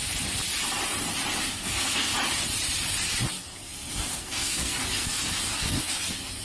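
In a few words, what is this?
pressure washer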